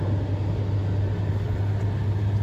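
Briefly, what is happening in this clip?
Steady engine and tyre drone heard from inside a car moving at highway speed.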